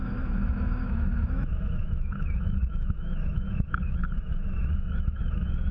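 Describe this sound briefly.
Axial RC truck's electric motor and drivetrain whining as it drives through deep snow, the whine rising and falling with the throttle over a low rumble of chassis vibration and tyres churning snow.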